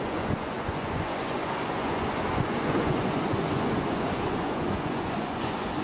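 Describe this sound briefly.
Pacific surf washing and breaking around shoreline rocks.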